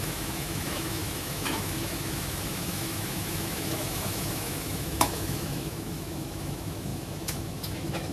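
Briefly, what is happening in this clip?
Angled gourd, egg and shrimp stir-fry bubbling in a wok with a steady sizzling hiss, broken by a few sharp clicks or pops.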